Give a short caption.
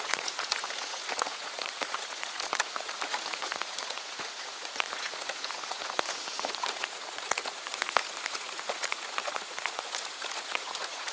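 Heavy rain falling on a lake surface: a steady hiss with many sharp ticks of drops striking close by.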